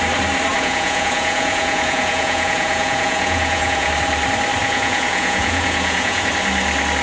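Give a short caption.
Band sawmill running and its blade sawing lengthwise through an acacia log.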